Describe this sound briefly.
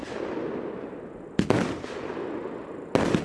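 Aerial fireworks bursting.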